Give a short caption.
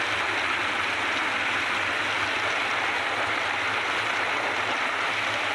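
Walnut-hulling machine running: a drum load of walnuts churning and rattling against its grater-sheet walls and blades under a water spray, a steady dense wash of noise over a low, even hum from the electric motor and gear reducer.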